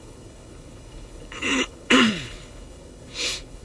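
A person sneezing once, a loud two-part "ah-choo" with the voice falling in pitch at the end, then a short breath about a second later.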